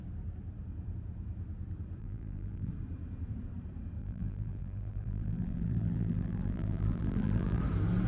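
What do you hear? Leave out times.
Motor vehicle approaching on a city street.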